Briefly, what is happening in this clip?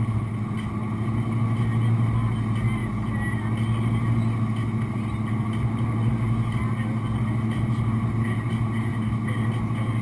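Wake boat's engine running steadily under load, a constant low hum, over the rushing and churning of the boat's wake.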